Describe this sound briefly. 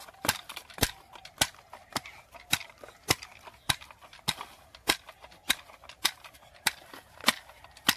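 A hoe chopping into dry, hard soil to dig a furrow.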